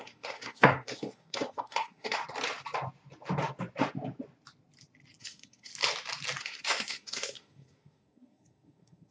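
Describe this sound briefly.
Hockey card packs from a box of 2015-16 Upper Deck Series 2 being torn open by hand, the wrappers ripping and crinkling in a long run of irregular bursts.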